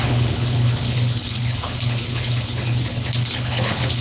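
Egg and onion mixture frying in hot bacon fat in a small cast-iron skillet: a faint sizzle with many small scattered crackles.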